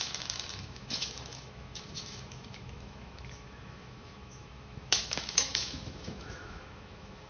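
Pieces of dry cat kibble landing and skittering on a laminate floor, heard as a few short bursts of sharp clicks and ticks.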